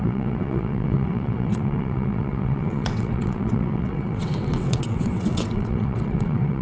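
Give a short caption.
Thin clear plastic bag crinkling in irregular short bursts as a paper cutout is handled inside it, over a steady low background rumble.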